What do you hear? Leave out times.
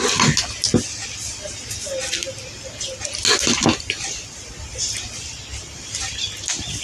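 Table knife spreading mayonnaise on a bread slice: short scrapes of the blade on the bread and clicks of the knife against the small mayonnaise bowl, in a few clusters.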